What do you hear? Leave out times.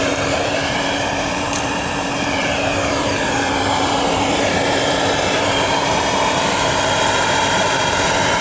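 Vacuum cleaner running steadily: a constant low hum under the rush of air, its tone shifting slowly as the hose nozzle is moved about over the carpet.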